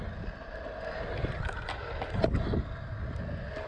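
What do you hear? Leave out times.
Stunt scooter rolling over a concrete skatepark, its wheels running with a steady whir, with sharp clacks and knocks as it hits ramps and transitions.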